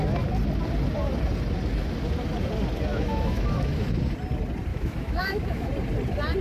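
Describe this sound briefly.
Busy city street ambience: a steady low rumble of passing traffic under the chatter of a crowd of passers-by.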